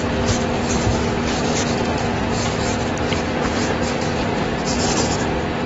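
Marker pen writing on a football shirt's fabric: faint, quick scratchy strokes that come and go as the letters and signature are written, over a steady low hum.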